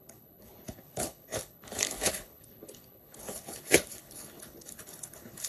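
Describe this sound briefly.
Hands tearing open a taped cardboard shipping box: packing tape ripping, and cardboard flaps rustling and crinkling.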